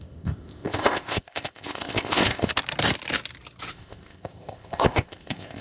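A Panini Prizm football card hanger box being torn open by hand: irregular crinkling and tearing of its packaging, with a few sharp clicks near the end.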